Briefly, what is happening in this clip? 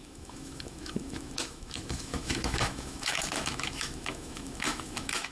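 Irregular plastic clicks, taps and knocks of an HP Mini 210 netbook's battery being worked into its bay by hand over several fumbling tries.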